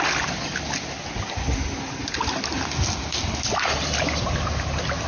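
Shallow stream water sloshing and splashing as a man crouches in it and works his hands through the water, with a brief rush of noise at the start and a sharper splash about three and a half seconds in.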